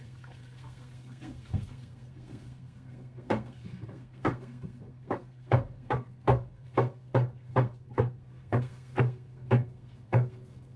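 A run of about fifteen sharp knocks, roughly two a second, over a faint steady hum.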